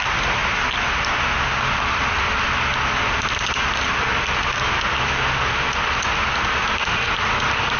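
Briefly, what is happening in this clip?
Raw, dry instant noodles crunching as a baby monkey bites and breaks off pieces: scattered small crisp clicks.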